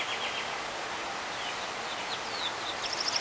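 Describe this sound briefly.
Wild songbirds singing trilled songs over a steady outdoor hiss.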